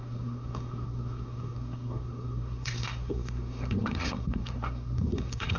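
Close-miked drinking from a can: after a quiet start, a run of gulps, swallows and wet mouth clicks comes in over the second half. A steady low hum lies underneath.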